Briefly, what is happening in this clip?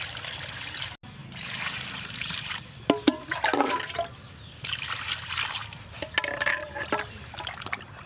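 Water poured from a plastic scoop splashing and trickling onto gutted fish in a plastic basin, with the fish being rinsed and handled in the water.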